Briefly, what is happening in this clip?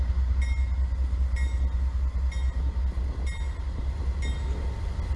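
A Canadian National freight train's diesel locomotives pass close by, their engine rumble building as the lead units arrive.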